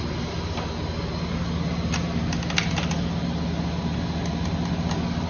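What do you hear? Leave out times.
O gauge model trains running on three-rail track: a steady low hum and rumble, with a few sharp clicks through it.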